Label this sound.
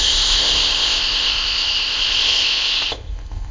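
breath exhaling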